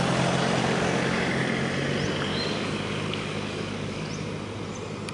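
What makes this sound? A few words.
vehicle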